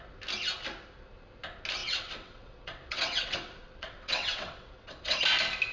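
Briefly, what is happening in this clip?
12-ton hydraulic shop press being pumped by its bottle-jack handle, a short sound with each stroke.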